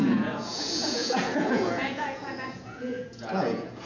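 People's voices, unclear and not forming words, with a short hiss about a second in.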